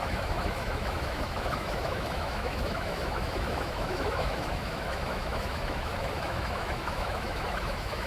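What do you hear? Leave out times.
Shallow gravel creek running steadily.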